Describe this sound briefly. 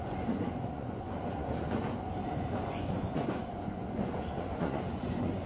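Sotetsu 10000 series electric train running at speed, heard from the front of the train: steady wheel-and-rail rumble with scattered clicks over rail joints and a faint steady whine.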